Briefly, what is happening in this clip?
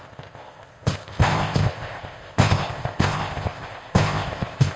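Geisha Springmeister fireworks battery firing. First comes a steady run of sharp shot-and-burst bangs.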